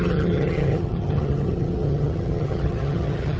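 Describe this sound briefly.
Wind buffeting the microphone while riding a motorcycle: a loud, steady low rush.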